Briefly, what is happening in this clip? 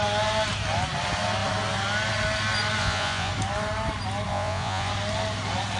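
A small engine running and revving up and down, its pitch wavering unsteadily, over a steadier low engine hum.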